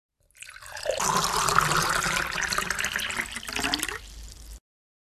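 Milk being poured in a thin stream into a metal pot of milk, a steady splashing pour. It starts about half a second in and cuts off abruptly about a second before the end.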